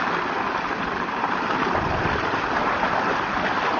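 Heavy jet of water gushing from a tube-well water motor's outlet pipe and splashing into a stone tank: a loud, steady rush.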